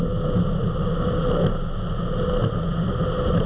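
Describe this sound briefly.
Eliminator 31 XO Speedster powerboat running at high speed, about 65 to 68 mph: a steady, loud low drone from the boat under way.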